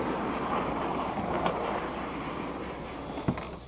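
Canoe hull scraping and grinding over gravel as it is pushed off the shore, the scrape fading out near the end. A sharp knock about three and a half seconds in.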